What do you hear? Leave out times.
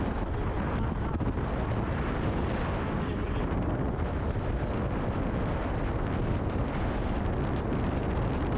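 Wind buffeting the microphone: a loud, steady rumbling rush with no separate events.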